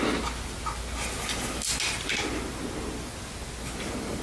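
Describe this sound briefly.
Handling noise from a plastic toy steam locomotive and its tender being turned over in cotton-gloved hands: scattered light clicks and taps of plastic.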